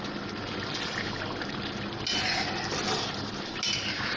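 A spatula stirring chicken pieces in an oily green masala in a black karahi, over a steady sizzle. The spatula knocks sharply against the pan twice, about two seconds in and near the end. The masala has cooked down until the oil separates.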